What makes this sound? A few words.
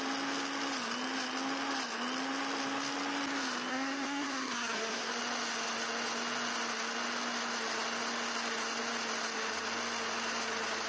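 blender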